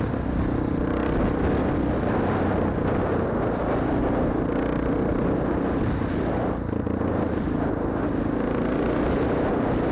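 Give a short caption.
Motorcycle being ridden at road speed: the engine runs steadily under a loud rush of wind and road noise.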